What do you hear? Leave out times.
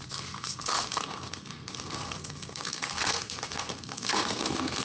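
Foil wrapper of a 2021 Panini Prizm football card pack crinkling and tearing as it is opened by hand and the cards pulled out.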